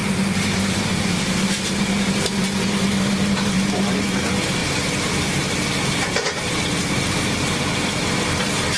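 Bacon and apple pieces sizzling steadily on a flat-top griddle under a running kitchen exhaust hood fan's hum, with a few light knocks of a metal spatula.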